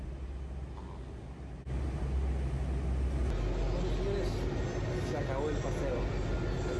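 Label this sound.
subway train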